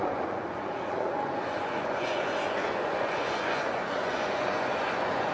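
Airliner engines running, a steady noise that holds level with no clear rise or fall.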